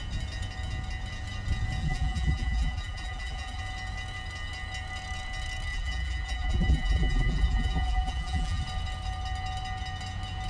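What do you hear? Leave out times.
Dutch level-crossing warning bells ringing continuously in a fast, steady peal.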